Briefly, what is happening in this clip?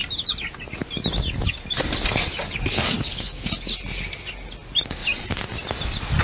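Baby chicks peeping: many quick, high cheeps throughout.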